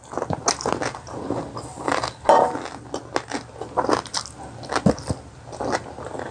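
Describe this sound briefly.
A person chewing a mouthful of pancit canton noodles by hand.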